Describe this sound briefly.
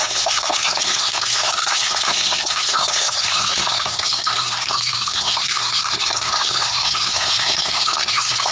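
Water trickling and splashing steadily from a thin hose into a water-filled tank.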